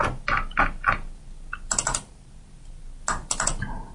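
Computer mouse clicks: a run of soft ticks, then a quick cluster of sharp clicks about two seconds in and another a little after three seconds, like double-clicks opening folders.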